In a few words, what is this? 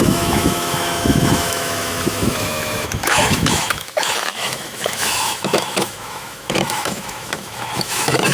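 power seat motor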